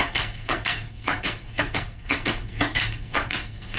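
A deck of tarot cards being shuffled by hand: a quick, steady run of card slaps and clicks, about four or five a second.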